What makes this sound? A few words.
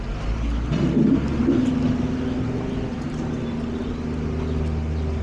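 machine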